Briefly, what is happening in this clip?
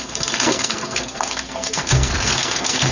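Plastic packaging wrap crinkling and crackling as it is torn and peeled off a plastic toy capsule by hand.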